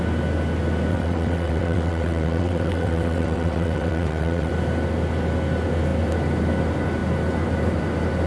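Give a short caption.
Steady drone inside an airliner cabin: a constant low hum with a few faint steady tones above it.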